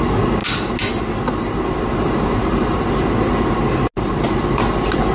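Metal kitchen tongs clicking and tapping against a plate a few times, with two sharp clicks about half a second in and a couple of lighter ones near the end, over a steady low hum.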